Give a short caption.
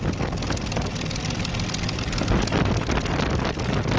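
P-40 Warhawk's V12 piston engine running steadily at low power as the fighter taxis, heard from inside the cockpit along with wind noise on the microphone.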